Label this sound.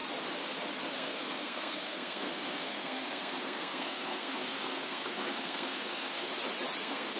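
waterfall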